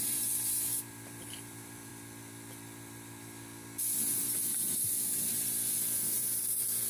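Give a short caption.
Air spray gun hissing as sanding sealer is sprayed onto plywood.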